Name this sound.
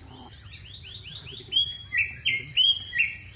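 birds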